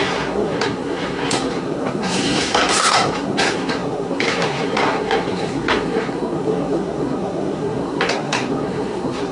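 Soft scattered taps and rustles of cooked elbow macaroni being laid by hand into disposable aluminium foil pans, busiest a little after two and a half seconds in, over a steady low hum.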